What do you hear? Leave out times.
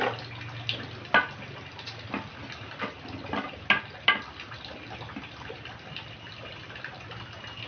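Corded electric drill running steadily with a low hum, with scattered sharp clicks and ticks over it.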